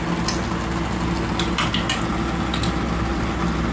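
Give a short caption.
Aquarium water bubbling and churning over a steady low hum from the tank's equipment.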